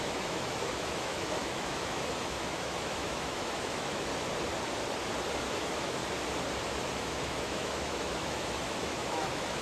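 Fast-flowing water rushing steadily as it churns over a jam of floating plastic bottles and balls.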